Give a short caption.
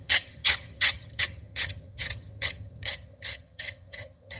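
Salt and pepper twist grinders being turned over a bowl.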